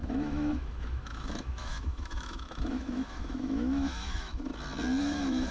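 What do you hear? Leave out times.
Dirt bike engine heard from on the bike, revving up and falling back again and again as the rider works the throttle and gears over rough trail, with frequent knocks and rattles from the bike over bumps.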